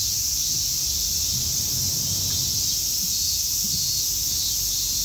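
A steady, high-pitched chorus of shrilling insects.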